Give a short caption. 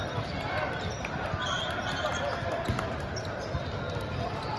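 Echoing hubbub of a large indoor volleyball tournament hall: many overlapping voices, with occasional thuds of volleyballs being hit and bounced on the courts.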